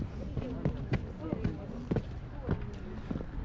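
Footsteps on pavement, a sharp step about every half second, with faint voices between them.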